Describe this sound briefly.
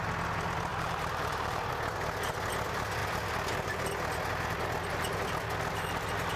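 Tractor engine running steadily in gear while spraying liquid fertiliser, with the sprayer's pump running.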